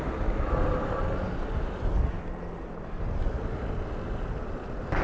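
Wind buffeting the microphone and road noise while riding an electric bike, a steady low rumble with a faint hum partway through, getting suddenly louder near the end.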